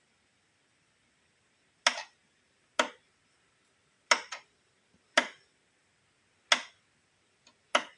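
Sharp clicks from the front-panel controls and auto-arm mechanism of a Denon DP-47F fully automatic direct-drive turntable as the locate and lifter buttons are worked: about eight separate clicks at uneven intervals, some in quick pairs near the middle and end.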